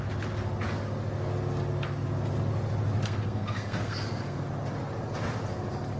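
An engine running steadily at a constant pitch, with a few brief sharp knocks over it.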